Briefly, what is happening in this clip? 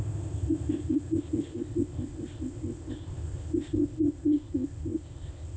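Greater coucal giving its deep hooting call: a quick run of about a dozen even hoots.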